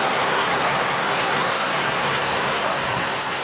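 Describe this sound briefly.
Heavy summer downpour.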